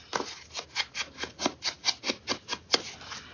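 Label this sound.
paper rubbing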